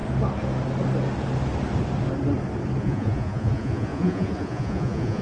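Railway station platform ambience: a steady low hum with faint background voices.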